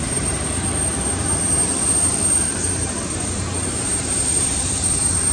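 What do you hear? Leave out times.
Aircraft engine running steadily, a continuous low rumble.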